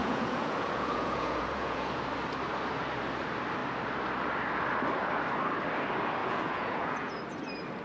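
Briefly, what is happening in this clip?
Road traffic passing close by: several vehicles go by one after another, each swelling and fading as it passes.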